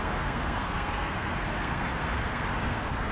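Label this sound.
train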